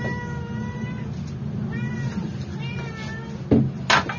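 A cat meowing three times: a long even call, then two shorter wavering ones. Near the end, two sharp chops of a meat cleaver through a whole raw chicken onto a wooden cutting board, louder than the meows.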